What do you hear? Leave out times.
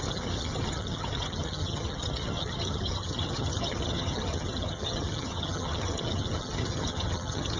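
Water pouring and trickling steadily into a garden koi pond.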